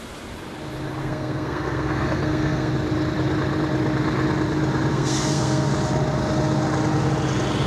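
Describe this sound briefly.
HO-scale model freight train rolling close past on the layout track, a dense steady clatter of wheels on the rails.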